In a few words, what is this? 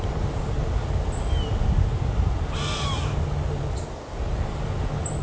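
crow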